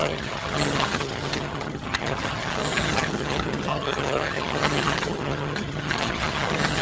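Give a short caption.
Sculling shell under way at a steady stroke rate.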